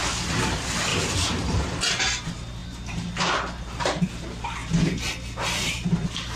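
Rustling, scraping and light clatter of aluminium foil food trays and utensils as cooked rice and food are scooped and packed, with a few sharper clinks.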